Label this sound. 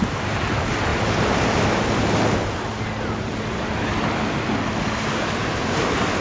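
wind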